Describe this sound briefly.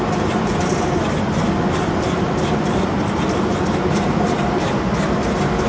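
Automatic spray-painting machine for cabinet doors running: a steady mechanical hum.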